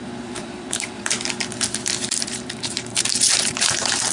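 Foil wrapper of a 2009 Topps UFC Main Event trading card pack being torn open and crinkled: dense crackling starts about a second in and grows loudest near the end.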